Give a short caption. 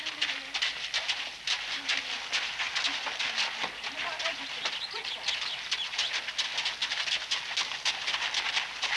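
Stable-yard ambience: a steady background hiss dotted with many short clicks and scuffs of horses' hooves and footsteps on a dirt yard.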